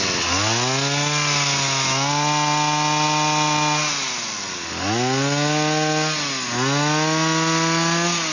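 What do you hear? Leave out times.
Mitsubishi TB20 two-stroke brush cutter engine on a no-load test run.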